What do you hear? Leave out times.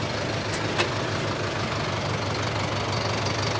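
Sonalika Tiger DI 65 tractor's common-rail diesel engine running steadily at an even pace.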